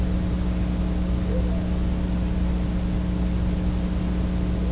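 Boosted quiet passage of an old BASF Chrome Extra II compact cassette: steady tape hiss over a low hum. Twice it carries a faint, voice-like ghost, print-through (post-echo) of a loud shout imprinted from neighbouring windings of the tape.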